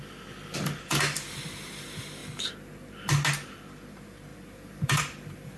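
Plastic retention latches on a server motherboard's memory slots being snapped open to release the RAM modules: several sharp clicks, spaced a second or two apart.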